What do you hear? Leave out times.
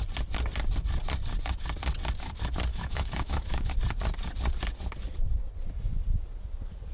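Hazel bow drill running.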